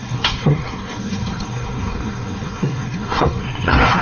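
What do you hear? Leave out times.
A steady high-pitched insect chorus, with scattered knocks and rustles from a fish and tackle being handled in a boat.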